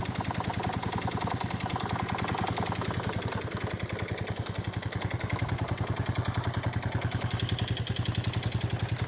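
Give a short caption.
A Yamaha Vega Force fuel-injected motorcycle's single-cylinder four-stroke engine running.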